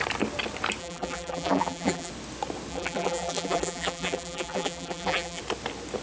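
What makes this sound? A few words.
chewing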